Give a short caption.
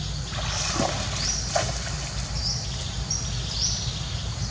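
Birds calling: short high chirps repeat throughout, with a few sharp downward-sweeping calls, over a steady low hum.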